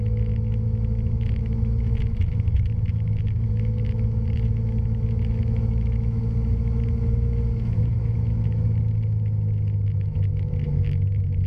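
Honda Varadero's V-twin engine running steadily at road speed, picked up by a camera fixed on the motorcycle, with its pitch dipping slightly about seven and a half seconds in.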